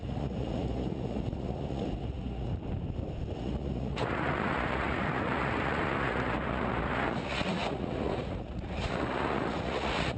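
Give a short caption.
Wind rushing over an action camera's microphone on a paraglider in flight, a loud buffeting rumble.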